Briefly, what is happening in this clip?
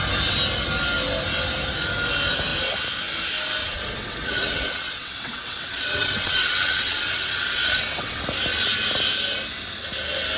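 Wet hands scrubbing and rinsing a carved onyx marble sculpture: a rough, steady rubbing hiss that breaks off briefly a few times and starts again.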